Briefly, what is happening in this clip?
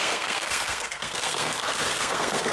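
Crumpled brown packing paper crinkling and rustling as it is handled and stuffed into a fabric saddlebag as filler.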